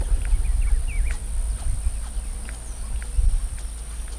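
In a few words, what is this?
wind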